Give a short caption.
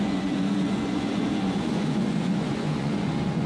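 Motorboat engines running with a steady hum over wind and surf.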